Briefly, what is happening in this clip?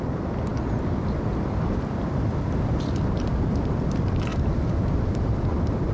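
Steady rushing of wind and sea swell washing against rocks, heaviest in the low rumble.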